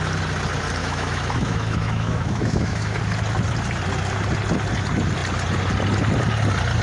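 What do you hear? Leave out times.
Engine of a Nissan Terrano off-roader on 40-inch tyres running steadily at low revs as it crawls through mud.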